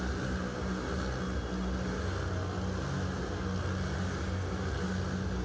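Motorcycle engine running at steady revs inside a steel-mesh globe of death, a loud continuous engine drone with no break.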